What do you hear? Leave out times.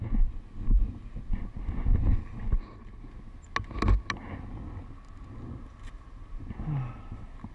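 Sharp clicks and clacks as a motorcycle's locking fuel cap and the gas pump are handled.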